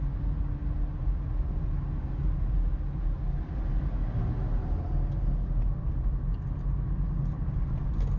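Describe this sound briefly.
Car engine and tyre rumble heard from inside the cabin.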